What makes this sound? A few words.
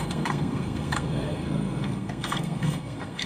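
speaker wire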